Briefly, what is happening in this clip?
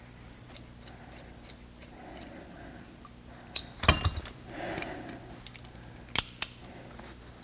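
Light metallic clicks and taps from a Ruger Blackhawk single-action revolver being reassembled by hand, its parts and action clicking as they are fitted.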